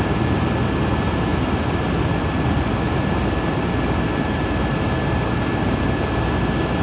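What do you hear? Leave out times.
Steady drone of a helicopter in flight, heard from inside the cabin, with a thin steady high-pitched whine running through it.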